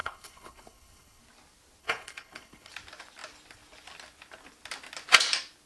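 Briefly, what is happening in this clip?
Irregular clicks, taps and scraping of a motorcycle clutch cable and its outer housing being worked free of its mountings and pulled out by hand.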